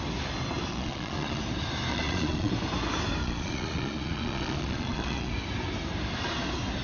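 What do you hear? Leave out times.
A freight train's intermodal well cars, loaded with containers and trailers, rolling past at speed: a steady, loud rumble of steel wheels on rail with repeated clacks as the wheels cross the rail joints.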